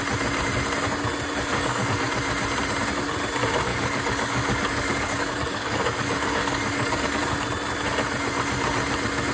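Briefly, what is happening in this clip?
Powered drain-cleaning machine running steadily with a constant-pitched hum while clearing a blocked kitchen sink drain line.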